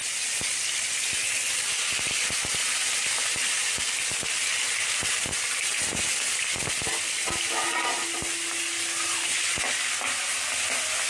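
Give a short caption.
Kali baush fish pieces, rubbed with turmeric and salt, sizzling in hot soybean oil in an aluminium karahi as they shallow-fry, with frequent spitting pops. Pieces are laid into the oil one after another.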